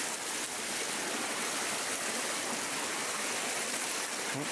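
Stream water rushing steadily, a constant even wash of flowing water.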